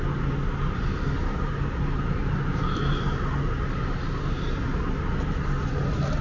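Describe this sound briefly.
Steady low background hum, unchanging throughout, with a few faint clicks.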